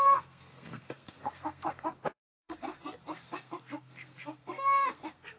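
Chickens clucking in a quick run of short notes, with two louder drawn-out calls, one right at the start and one about four and a half seconds in. The sound cuts out completely for a moment about two seconds in.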